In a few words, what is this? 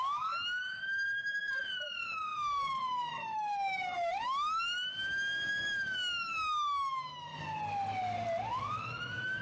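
fire engine siren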